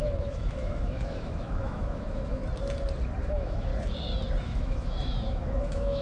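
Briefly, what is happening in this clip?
Birds calling: short, repeated low dove coos mixed with higher chirps from small birds, over a steady low rumble.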